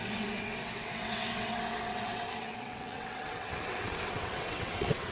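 Road traffic: a motor vehicle's engine running steadily with tyre noise as traffic passes on the street, the hum easing off about halfway through and rising a little again near the end.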